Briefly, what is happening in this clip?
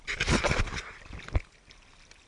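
Sea water sloshing and slapping against a GoPro held at the surface in choppy water.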